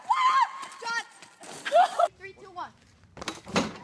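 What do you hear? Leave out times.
People's voices.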